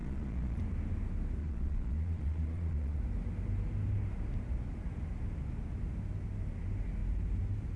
Calgary +15 1st St SE bridge
sound of the bridge on the +15 walkway Calgary